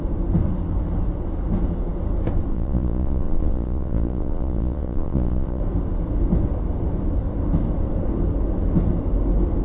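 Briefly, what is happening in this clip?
KiHa 40 1700-series diesel railcar running along the line, heard from inside the car: a steady diesel engine drone under the rumble of wheels on rail, with a few scattered clicks.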